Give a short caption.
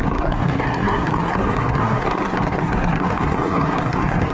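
RC car's motor whining, its pitch drifting gently up and down with speed, over a loud steady rumble of small tyres on asphalt, heard from a camera riding on the car.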